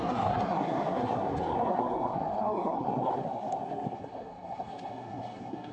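Whitewater rapids rushing and gurgling, a steady loud wash of water that eases somewhat about three and a half seconds in.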